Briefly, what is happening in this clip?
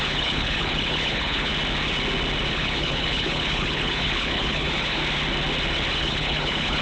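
Air hammer on a truck-mounted drill rig boring through solid rock: a loud, steady, unbroken din of rapid hammering and rushing air, with the truck's engine running under it.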